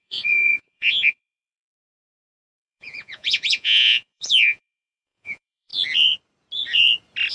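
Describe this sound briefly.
Black-collared starling calling in quick bouts of loud chattering and whistled notes.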